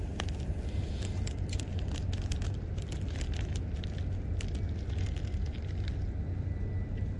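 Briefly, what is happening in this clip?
Small sharp clicks and ticks from unhooking a small fish by hand, gloved fingers working the hook and line, over a steady low rumble.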